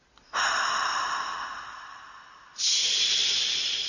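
Two long breath-like hissing sounds: the first starts suddenly about half a second in and fades away over about two seconds, the second starts suddenly near three seconds in and fades the same way.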